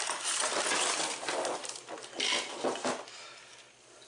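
Cardboard box being handled and moved, its crumpled packing paper and loose plastic parts rustling and crackling, fading after a second or so, then a few sharp knocks just before the three-second mark.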